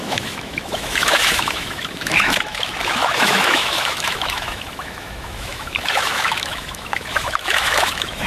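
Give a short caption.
Shallow water splashing and sloshing in irregular surges as a large sturgeon is handled in the water, over a low rumble of wind on the microphone.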